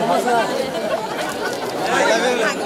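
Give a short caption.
A large crowd of people talking and calling out all at once: a dense, continuous babble of voices, with a few louder raised voices standing out.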